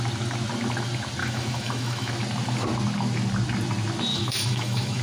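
Oil gently bubbling and crackling as sweet flour-and-coconut patties (meethi tikiya) deep-fry in a kadai on a low flame. A metal slotted spoon turns them, with one sharp clink against the pan late on.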